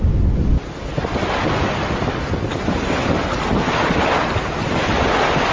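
A low, muffled underwater rumble that cuts off about half a second in as the camera breaks the surface. It gives way to splashing and sloshing seawater, with wind hiss on the microphone, as a great white shark's head thrashes at the surface.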